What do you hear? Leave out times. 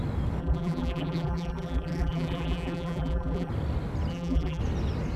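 Small birds chirping and singing in many short calls over a steady low rumble of outdoor background noise.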